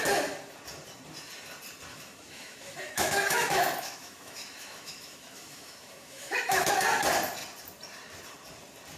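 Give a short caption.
Gloved punches landing on a hanging heavy bag in quick combinations.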